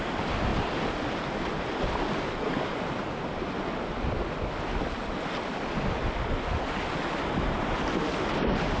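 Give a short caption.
Whitewater rapids rushing and splashing around the bow of a kayak, a loud, steady wash of water with wind buffeting on the camera microphone.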